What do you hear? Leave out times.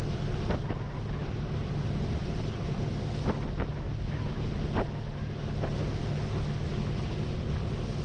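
A small fishing boat running at speed across choppy water: the motor's steady low drone under heavy wind buffeting on the microphone, with a few sharp slaps as the hull hits waves.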